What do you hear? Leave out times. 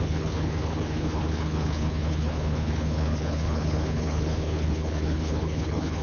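Tour boat's engine running steadily at speed, one unchanging low pitch, over the rush of water along the hull.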